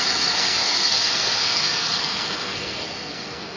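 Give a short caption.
Mercedes-Benz W220 S320's 3.2-litre M112 V6 engine idling steadily, heard up close at the open engine bay, with a steady high hiss over the running.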